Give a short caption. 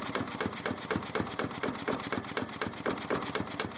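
Yanmar NK2 single-cylinder stationary diesel engine being started: a few clicks as it is turned over by hand.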